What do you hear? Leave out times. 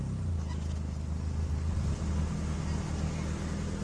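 A motor vehicle's engine running with a steady low drone.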